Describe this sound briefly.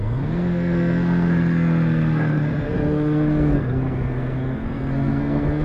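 Engine of a vehicle lapping a race circuit at speed, heard onboard.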